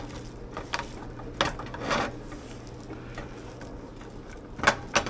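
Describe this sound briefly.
Kitchenware being handled: about a dozen irregular clinks, knocks and short scrapes.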